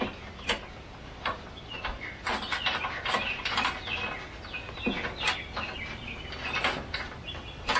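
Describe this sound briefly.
Irregular metallic clicks and light knocks of tools and bolts as the recoil starter housing is bolted back onto a Honda GX390 engine.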